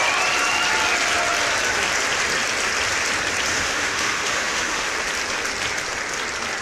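Crowd applauding: a dense, steady clapping that slowly fades.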